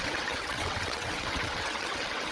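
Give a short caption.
Steady rushing of water, like a stream or surf, with irregular low rumbles underneath.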